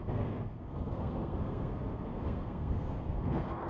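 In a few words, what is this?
wind noise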